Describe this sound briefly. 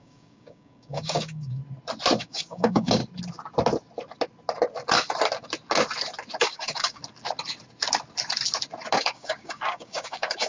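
Hands opening sealed trading-card boxes and packs: irregular crinkling, rustling and tearing of plastic wrap and cardboard.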